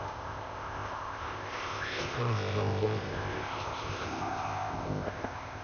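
Jet aircraft engines heard across an airfield: a steady rumble and hiss that swells louder about two seconds in, then eases back.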